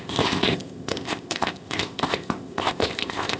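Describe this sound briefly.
A utensil stirring dry seasoned flour in a bowl.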